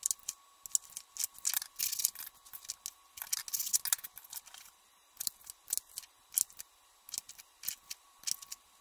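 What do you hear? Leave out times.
Handheld half-inch circle punch snapping through cardstock, a quick, irregular run of sharp clicks and crunches.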